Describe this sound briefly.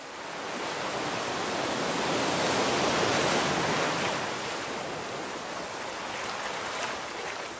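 Ocean surf.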